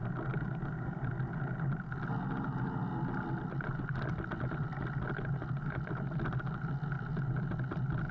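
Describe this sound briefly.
Riding noise from a fat bike.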